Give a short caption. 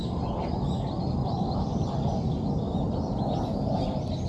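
Outdoor garden ambience: a steady low background noise with scattered faint bird chirps.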